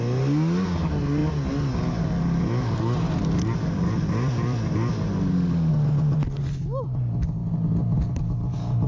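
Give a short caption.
Arctic Cat snowmobile engine revving up and down over and over as it pushes through deep powder snow.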